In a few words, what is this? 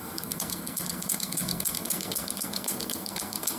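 phone typing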